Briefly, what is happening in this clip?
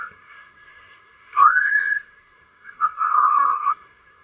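A person whistling a slow tune in short phrases separated by pauses. Held notes are joined by sliding glides.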